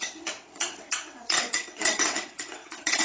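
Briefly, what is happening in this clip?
Metal spoons clicking and scraping against bowls as thick foam slime is stirred, a quick, irregular run of clicks.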